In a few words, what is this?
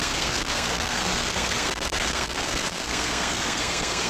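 radio static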